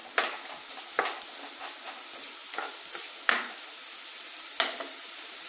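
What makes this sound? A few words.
frying onion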